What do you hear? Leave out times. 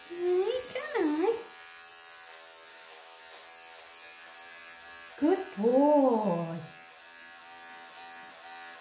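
Cordless electric pet clippers running with a steady buzz as they cut through a Persian cat's matted, pelted coat.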